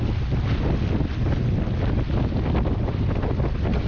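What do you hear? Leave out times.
Strong wind buffeting the deck-mounted camera's microphone as a Laser (ILCA) dinghy sails upwind in about 18 knots, with water rushing and splashing along the hull. The sound is a loud, steady rumble with many short splashes through it.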